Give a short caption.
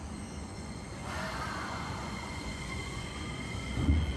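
Keio 8000 series commuter train heard from inside the car as it pulls away.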